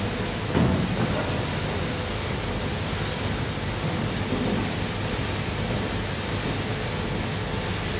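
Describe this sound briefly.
Optical colour sorter running a batch of washed PET flakes for polymer sorting: a steady rushing hiss with a faint hum, and three short knocks spread through it.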